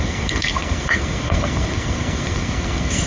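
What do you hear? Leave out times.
Aerosol spray paint cans: a few sharp clicks and knocks.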